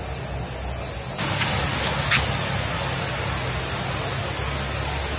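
A faint, steady high-pitched chorus of insects in summer vegetation. One brief chirp stands out about two and a half seconds in.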